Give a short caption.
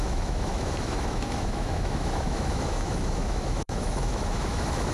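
Loud, steady wind buffeting the microphone of a wing-mounted camera on a hang glider in flight, heaviest in the low rumble.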